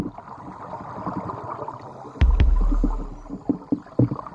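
Underwater sound through a submerged camera: scattered gurgling clicks and pops, then, about halfway through, a sudden low rumble of scuba exhaust bubbles that fades over about a second.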